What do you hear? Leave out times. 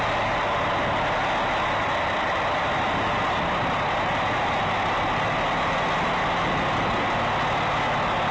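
Scania 113 truck's 11-litre straight-six diesel running steadily at low revs as the truck creeps through a tight turn with a loaded semi-trailer. Loud and unchanging.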